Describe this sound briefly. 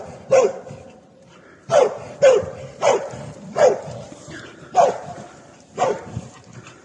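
Hunting dog barking in bouts of several quick barks with short pauses between, baying at a wounded wild boar that it holds in the undergrowth.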